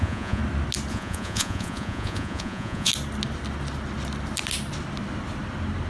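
Hinged plastic lids on a strip of cockroach bait caps snapping shut: a series of sharp plastic clicks, the loudest about a half, two and a half and four seconds in, the last a quick double click.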